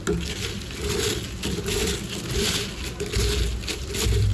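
Crisp fried onion pakodas crackling and rustling as a hand scoops and crumbles them on a paper towel, a run of irregular crackles with a few low thumps near the end. The brittle crackle is the sign they have fried crisp rather than soft.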